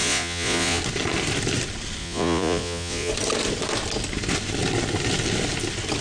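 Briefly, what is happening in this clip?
Hands squeezing and crushing crumbly pink-dyed chalk and loose chalk powder: a soft, continuous powdery hiss, the 'foamy sizzle', broken again and again by sharp crunches as chunks break apart.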